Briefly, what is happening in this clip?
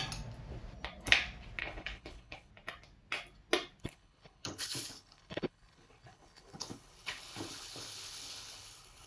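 Compressed air hissing in bursts through a trigger-type tire inflator into a dirt bike tire, with sharp clicks and metallic clinks between the bursts.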